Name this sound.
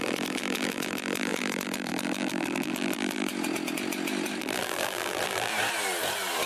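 chainsaw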